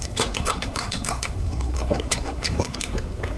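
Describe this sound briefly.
Close-miked eating by hand: a person chewing and crunching mouthfuls of rice, curry and crisp fried food, with many small wet mouth clicks and a few louder crunchy bites.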